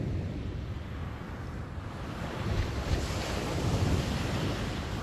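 Sea surf breaking and washing up a sandy beach, with wind buffeting the microphone. The hiss of the wash swells about two seconds in.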